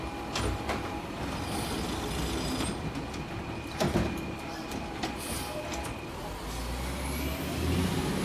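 Diesel garbage truck with an automated side-loader arm running at work. The arm lowers an emptied cart and sets it down with a sharp knock about three and a half seconds in. Near the end the engine revs up as the truck pulls forward.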